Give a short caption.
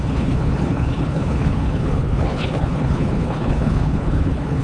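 Liebherr R 942 crawler excavator's diesel engine running steadily under load as it digs and loads a dump truck.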